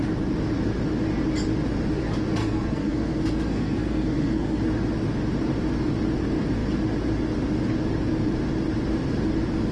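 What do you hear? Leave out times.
Steady cabin drone of a Boeing 777-200ER in descent, heard at a window seat over the wing: the Rolls-Royce Trent engines and the rush of air past the fuselage, with a steady low hum. A few faint clicks and one short faint tone sound in the cabin.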